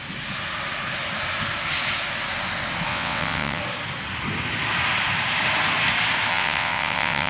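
Thunder rolling, building about half a second in, strongest in the second half, and falling away at the very end.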